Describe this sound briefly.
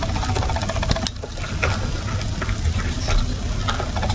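Toy poodle puppies nosing and chewing a metal-pinned slicker brush on carpet: scattered small clicks and scratches.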